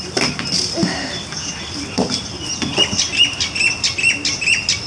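A small bird chirping in a quick run of short high notes, starting about halfway through, with a few sharp knocks before it.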